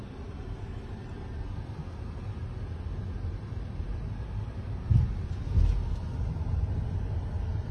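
Road and engine noise inside a moving car's cabin: a steady low rumble, with two short louder thumps a little past halfway.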